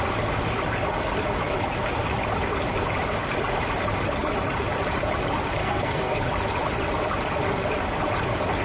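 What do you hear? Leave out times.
Shallow stream flowing steadily, a faint, even trickle and rush of water over rocks.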